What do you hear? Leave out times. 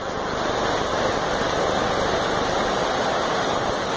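Steady rush of Oak Creek, a shallow rocky creek, rippling over stones.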